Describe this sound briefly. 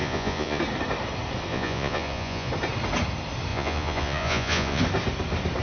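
Electric freight train passing close by a level crossing.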